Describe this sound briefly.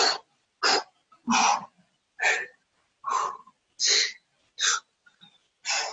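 Heavy, effortful breathing of a person straining through a plank exercise.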